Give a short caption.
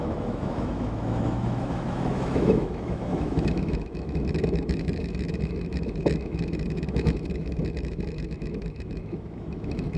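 Bicycle riding over cobbles, picked up through a handlebar-mounted action camera.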